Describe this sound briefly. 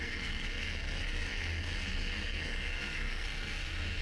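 Sport quad's engine running steadily at road cruising speed, with heavy wind rumble on the helmet-mounted microphone.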